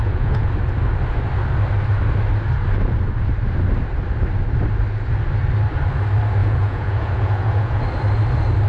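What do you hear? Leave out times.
Wind buffeting the microphone of a bicycle-mounted onboard camera at riding speed: a steady low rumble with rushing air over it.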